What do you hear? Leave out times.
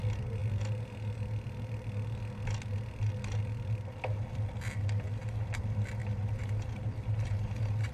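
Steady low rumble of wind buffeting and tyre noise from a bicycle on the move, picked up by a handlebar-mounted camera, with scattered sharp clicks and rattles from the bike going over the road surface.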